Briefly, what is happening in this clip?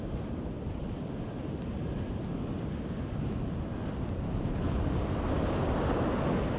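Ocean surf breaking and washing up the beach, with wind buffeting the microphone.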